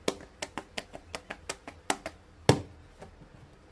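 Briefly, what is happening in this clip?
Fingertips pressing and dimpling a round of flatbread dough on a bamboo cutting board.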